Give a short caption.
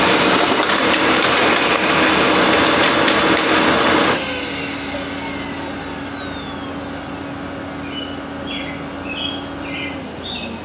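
Brother laser printer printing a page: a steady motor hum.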